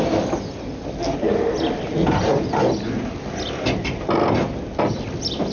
Saint-Martin-de-Ré, France - The marina
The very soft sound of the marina during a quiet low tide, on a peaceful and shiny sunday morning.